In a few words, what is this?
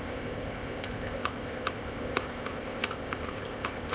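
hand tool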